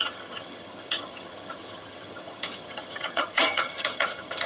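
Screwdriver backing out a screw from the metal CRT frame of a Macintosh 512K: a few light clicks, a pause, then an uneven run of clicks and taps with one sharp click about three and a half seconds in.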